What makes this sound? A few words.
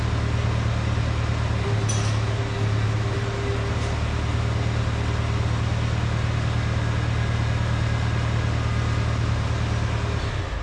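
tractor engine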